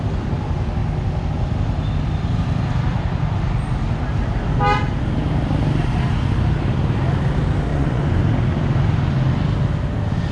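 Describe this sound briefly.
Steady low rumble of wind and road noise from travelling along a road.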